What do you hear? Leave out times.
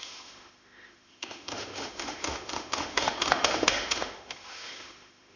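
Wire whisk beating thick choux paste in a bowl, its tines clicking rapidly against the bowl as the eggs are beaten in until smooth.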